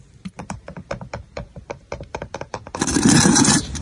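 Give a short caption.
The hard shell of a grow-in-water hatching-egg toy being cracked and peeled by hand: a run of sharp clicks and crackles.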